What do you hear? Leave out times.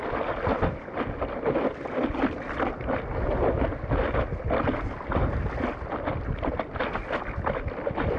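Water sloshing and splashing close by as arms paddle a surfboard prone through choppy sea, in short irregular strokes.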